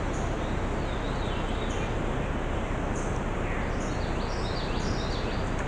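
Steady outdoor background hiss with faint, short high chirps and a few brief downward-sliding calls now and then.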